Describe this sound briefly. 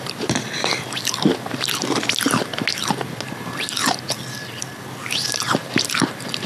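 Close-miked biting and chewing of a firm white food dipped in sauce: repeated crunches and wet mouth sounds.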